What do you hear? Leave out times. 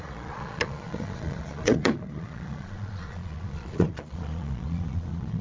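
Diesel engine of a Hino 338 truck idling steadily, with sharp clicks and knocks from the cab door latch as the driver's door is opened.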